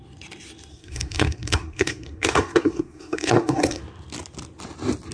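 Packaging being handled: a small cardboard concealer box is opened and the stick is slid out, giving a run of sharp crackles and clicks that are loudest about halfway through.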